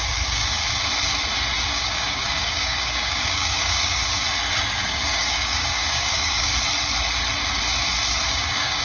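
Jeweler's gas torch flame hissing steadily as it plays into a ceramic melting dish, melting a gold pendant that is almost fully liquefied.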